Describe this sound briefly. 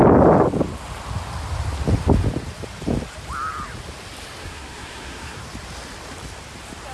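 Wind gusting across the microphone in three loud rumbling bursts, with a quieter steady hiss of wind and small waves on the shore between them.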